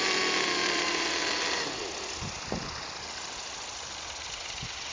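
Thunder Tiger Raptor nitro RC helicopter's glow engine running at a steady idle on the ground, then cutting out about two seconds in. After that there is only a steady hiss with a few soft thumps.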